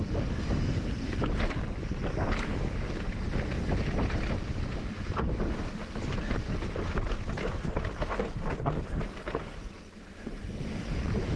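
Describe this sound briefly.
Wind buffeting the microphone during a mountain-bike ride.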